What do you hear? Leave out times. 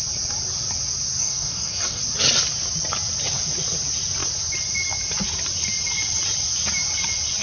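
Insects keeping up a steady, unbroken high-pitched drone, with a couple of faint knocks beneath it.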